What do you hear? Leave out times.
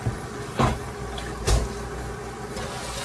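Green vegetables sizzling and steaming in a nonstick frying pan, with a wooden spatula knocking and scraping against the pan as they are stirred. Scattered sharp knocks.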